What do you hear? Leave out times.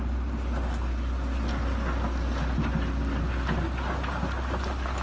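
Case tracked excavator's diesel engine running with a steady low drone, while its steel bucket scrapes and knocks against rocks and soil as it digs.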